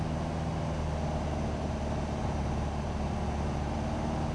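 Single-engine light airplane's piston engine and propeller droning steadily in cruise flight, heard from inside the cockpit as an even low hum.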